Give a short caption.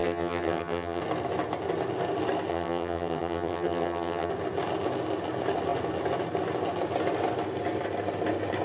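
Electric meat grinder running steadily, its motor humming while the turning auger crushes sugar-coated candies with a rapid crackle.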